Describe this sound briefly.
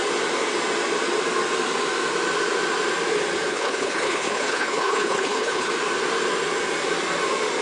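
AGARO HD 1120 2000-watt hair dryer running steadily, a constant rush of blown air with a faint whine from its motor.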